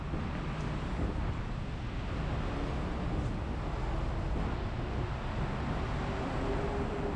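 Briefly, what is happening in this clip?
Steady city street ambience: a continuous low rumble of traffic noise with no distinct events.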